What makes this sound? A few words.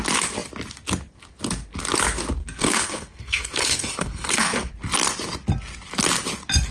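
slime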